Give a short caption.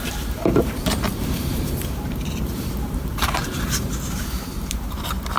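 Scattered small clicks, taps and light scrapes as tweezers and small glued card pieces are handled and pressed into place inside a card model building.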